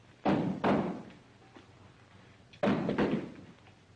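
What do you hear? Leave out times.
A series of heavy thuds and knocks, each with a short ringing tail.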